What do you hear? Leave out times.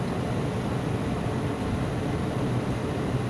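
Airliner cabin noise while the jet taxis: the steady rumble and hum of its jet engines at low power, heard from a window seat.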